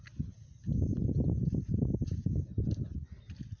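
Irregular low rumbling on the microphone of a handheld phone carried outdoors while walking. It starts about a second in and lasts about three seconds.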